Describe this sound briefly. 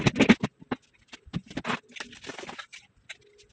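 Steel bed-frame rails and legs knocking, clanking and scraping against each other and on a wooden floor as the frame is put together: irregular knocks with a few longer scrapes.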